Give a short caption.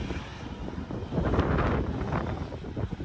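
A vehicle's engine revving while its tyres spin in deep snow, mixed with wind gusts on the microphone.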